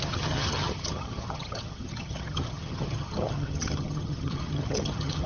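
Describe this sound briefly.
Low rumble of wind on the microphone in an open fishing boat, with scattered light knocks and clicks.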